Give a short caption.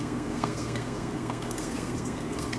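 Siberian husky's wet mouth sounds as he sniffs and licks at a lime slice held to his nose: scattered small, drip-like tongue and lip clicks. Underneath is a steady low hum that pulses at an even pace.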